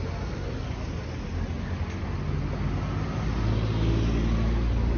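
Car driving slowly past on a town street, a steady low engine and tyre rumble that swells in the second half.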